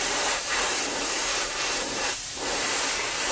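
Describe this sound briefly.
Airbrush spraying paint onto a soft-plastic bait.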